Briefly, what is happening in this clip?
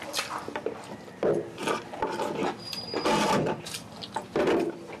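Close-miked chewing of a mouthful of fried chicken and rice, with wet lip smacks and mouth noises coming in irregular loud bursts.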